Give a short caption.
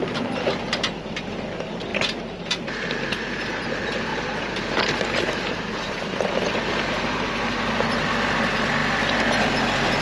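Willys CJ-2A Jeep driving over gravel, heard from under its chassis: a loud, steady low rumble of engine and drivetrain with tyres on stones.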